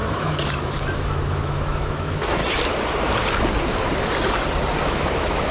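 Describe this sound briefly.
Steady rush of flowing tailwater river water.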